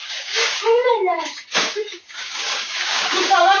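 Plastic shopping bags and snack packets rustling and crinkling as they are handled and unpacked, with a couple of sharp crackles about two seconds in and voices talking over it.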